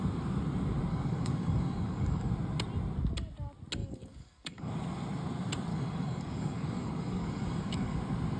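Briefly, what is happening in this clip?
Steady low rushing roar of a clay bloomery furnace under an air blast through its tuyere, with a few sharp cracks.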